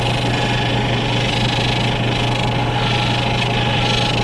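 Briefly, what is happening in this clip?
End lap sander's motor running with a steady hum while a gemstone on a dop stick is pressed to its spinning wet-or-dry sandpaper disc, giving a rough grinding hiss over the hum.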